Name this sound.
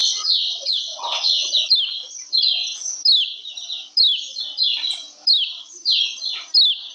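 white-eye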